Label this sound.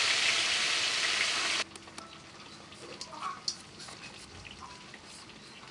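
frying food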